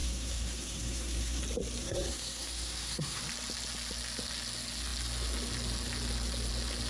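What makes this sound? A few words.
garden hose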